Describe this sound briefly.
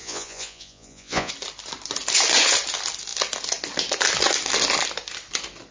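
Foil wrappers of Pokémon trading-card booster packs crinkling as they are handled and opened by hand.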